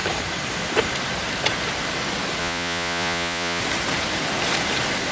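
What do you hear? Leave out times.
Steady rushing of river water and a waterfall, growing slightly louder.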